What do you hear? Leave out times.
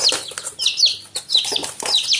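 A brood of two-week-old chicks peeping almost without pause: many short, high peeps that slide down in pitch, overlapping one another.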